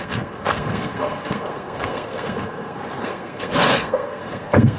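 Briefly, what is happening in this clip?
A dog sniffing and rustling faintly.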